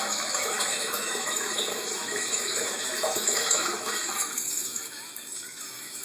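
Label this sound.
water tap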